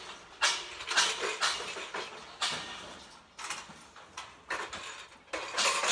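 Steel scaffolding parts clanking as they are knocked apart and handled: a series of sharp metal knocks about a second apart, with a longer rattle of metal near the end.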